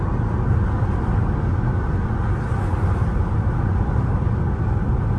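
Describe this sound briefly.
Steady low rumble of road and wind noise inside a car's cabin while driving at highway speed.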